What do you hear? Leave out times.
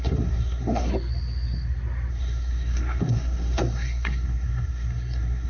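Honda Acty kei truck's small three-cylinder engine idling with a steady low hum, while a few sharp clicks and knocks come from the refrigerant charging hose and can being handled.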